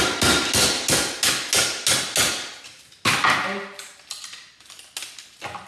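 Hammer blows on a tube TV's copper-wound deflection yoke clamped in a bench vise, about three sharp strikes a second, with a last blow just under three and a half seconds in. The blows break the yoke's core so the copper winding can be peeled off. Faint clicks of the broken pieces being handled follow.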